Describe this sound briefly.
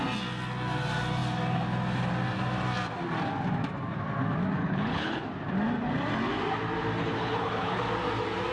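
Drift cars on track, their engines revving up and down over and over as the drivers work the throttle through a slide, over the noise of tyres sliding and smoking on the asphalt.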